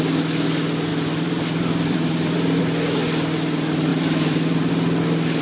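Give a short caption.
Motorboat engine running steadily under way, with the rushing hiss of churning wake water.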